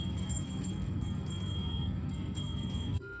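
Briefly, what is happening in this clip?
Chimes ringing in short, clear, high tones, struck again and again at irregular intervals over a low steady background rumble.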